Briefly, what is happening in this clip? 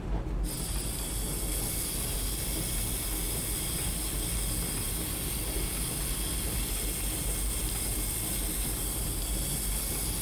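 Production-line machinery running steadily with a bright hiss on top, as spinning sanding drums finish rice-husk cutting boards fed by a belt conveyor.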